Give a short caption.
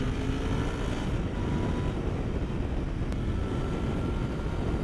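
Royal Enfield Continental GT 650's parallel-twin engine accelerating.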